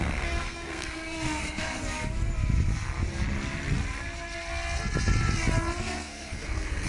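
SAB Goblin 700 radio-controlled helicopter flying, its rotor and drive whining with a pitch that keeps rising and falling as it manoeuvres.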